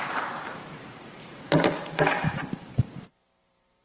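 Applause dying away, then three sharp knocks close together about two seconds in and a lighter one a second later, before the sound cuts out to dead silence.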